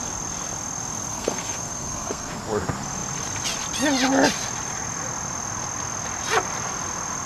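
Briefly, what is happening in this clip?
A cricket trilling steadily on one high note, broken only by two brief gaps, with a few scattered clicks and knocks over it.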